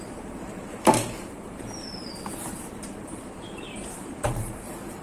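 Knocks of a cardboard box being handled and set on a table: a sharp one about half a second in and a second near the end. Short, high, falling bird chirps sound faintly in the background.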